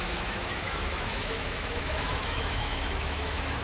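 Rain falling steadily, an even hiss with a low rumble beneath it.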